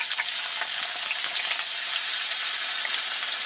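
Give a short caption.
Chopped garlic frying in hot oil in a pan.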